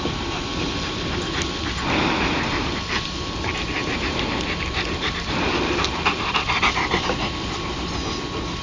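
White Shepherd dog panting in bouts, loudest about two-thirds of the way through.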